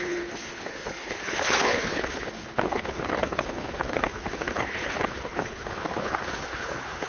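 Road and wind noise from inside a moving car, steady, with two swells like passing vehicles going by, about half a second and one and a half seconds in.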